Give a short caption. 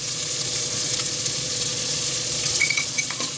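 Chopped onions and tomatoes sizzling steadily in hot oil in an aluminium pot.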